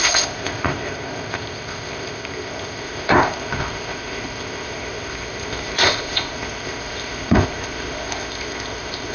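Shaken rub ending just after the start, then a few sharp clicks and knocks of seasoning containers being handled, the loudest about three and five and a half seconds in, with quiet in between.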